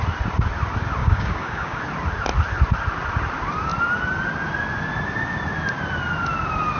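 Emergency vehicle siren passing at a distance, first in a fast yelp, switching about four seconds in to a slow wail that rises and then falls. A few low thumps and clicks of wind and handling on the microphone in the first three seconds.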